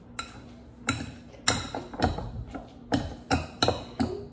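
Wire potato masher pounding boiled sweet potato cubes in a glass bowl, each stroke knocking against the glass: a run of sharp clinks, sparse at first and then about two to three a second, coming quicker toward the end.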